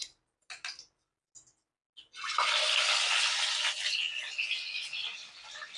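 Piece of tilapia dropped into hot cooking oil in a frying pan about two seconds in, setting off a loud sizzle with crackling that slowly dies down. Before it, a few faint pops from the heating oil.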